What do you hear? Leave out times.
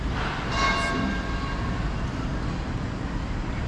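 Steady background rumble of city traffic heard from a high-rise balcony.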